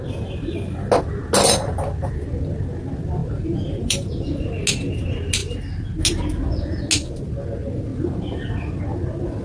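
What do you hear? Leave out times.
Garden scissors snipping twigs off a Murraya exotica shrub being pruned into a bonsai: about fourteen sharp snips at uneven intervals.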